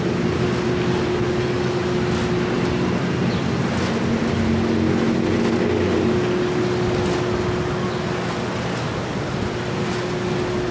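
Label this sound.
traffic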